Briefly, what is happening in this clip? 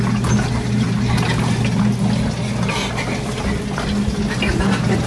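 ProForm hybrid elliptical trainer being pedalled steadily: a low, even hum with light ticking and clicking from the moving pedals and linkage.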